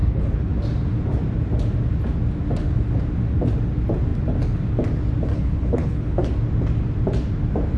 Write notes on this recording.
sound of the bridge on the +15 walkway Calgary